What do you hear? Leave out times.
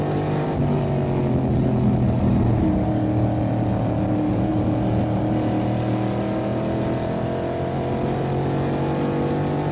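Small-block V8 supermodified race car engine heard from inside the cockpit at racing speed.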